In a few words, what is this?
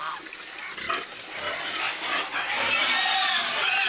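pig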